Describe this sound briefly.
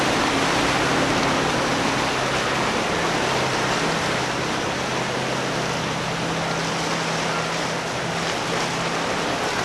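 Outboard boat engines running with a low drone that shifts in pitch as the boats pass, over the rush of their wake and surf, with wind on the microphone.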